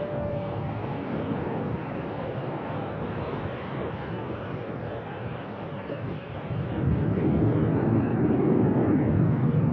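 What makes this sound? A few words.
jet airliner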